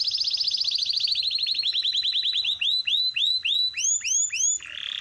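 Canary singing: a fast high trill that slows into a run of separate swooping notes, about four a second, then switches to a lower fast trill near the end.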